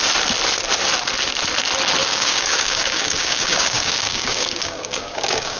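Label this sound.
cellophane bag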